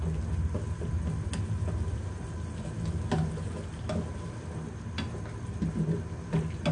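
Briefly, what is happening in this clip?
Pork lung and potato slices simmering in broth in a nonstick pan, a steady bubbling hiss, with scattered light knocks and clicks as wooden chopsticks stir and turn the pieces against the pan.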